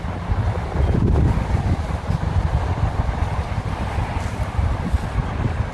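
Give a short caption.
Wind buffeting the camera microphone outdoors: a low, uneven rumble with no clear events.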